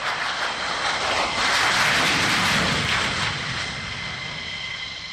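Lockheed Martin F-35A's single F135 turbofan running as the jet passes low over the runway. The jet noise swells to its loudest one and a half to two and a half seconds in, then eases, leaving a steady high whine.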